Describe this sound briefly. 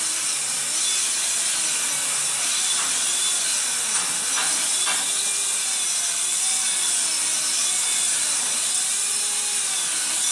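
Hand grinder running continuously against steel, a harsh hiss with a motor pitch that keeps dipping and recovering as the disc is loaded and eased off.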